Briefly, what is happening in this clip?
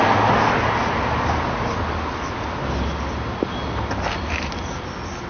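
Street traffic.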